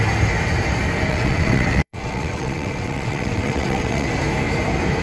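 Low, steady background noise of an outdoor food stall, with a momentary dropout about one and a half seconds in.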